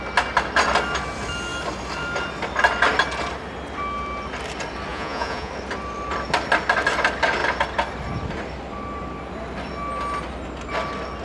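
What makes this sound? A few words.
reversing alarm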